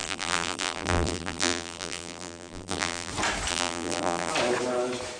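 A few sharp clicks and knocks, then a man's voice singing or humming held notes in the second half.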